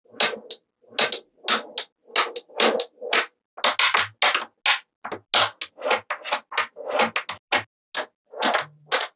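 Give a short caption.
Small magnetic balls clicking and snapping together as strands of them are joined and pressed into flat slabs.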